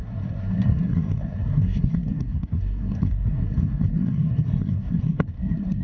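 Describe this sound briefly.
Steady drone of a Piper PA-28-161 Warrior's four-cylinder Lycoming engine and propeller, heard inside the cabin in flight, with airflow noise.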